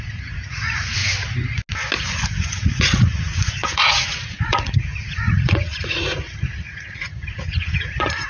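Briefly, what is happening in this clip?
Metal serving spoon scraping and knocking against a large metal cooking pot while cooked biryani rice is scooped out, giving irregular sharp clinks with soft rustling of rice between them.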